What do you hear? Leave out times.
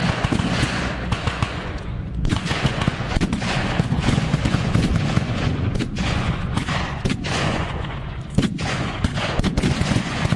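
Dense, irregular gunfire from World War II-era rifles and machine guns firing blanks in a mock battle.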